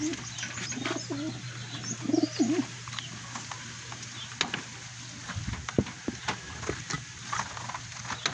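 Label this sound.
pigeon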